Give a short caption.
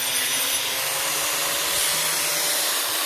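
Makita angle grinder carving dead Chinese elm wood, the disc grinding continuously; its motor whine sags and recovers several times as the disc bites into the wood.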